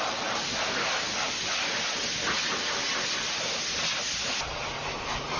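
Compressed air hissing steadily from a blow-gun nozzle as it blasts caked dust out of a large cylindrical engine air filter.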